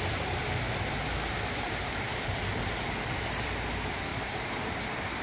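A mountain stream rushing: a steady, unbroken roar of flowing water.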